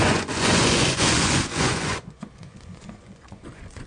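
Handling of a pizza in its cardboard box: a loud rustling, scraping noise for about two seconds as slices are pulled apart, then only a few faint clicks and crackles.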